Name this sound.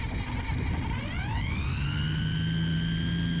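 string trimmer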